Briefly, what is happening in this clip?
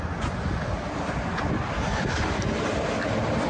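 Wind rumbling on the microphone over outdoor background noise.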